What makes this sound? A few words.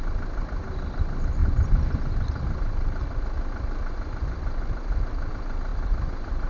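level-crossing bell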